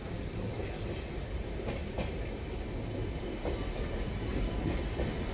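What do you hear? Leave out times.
Passenger train's wheels rumbling and clattering over rail joints and points as the train runs out through the station yard, heard from on board.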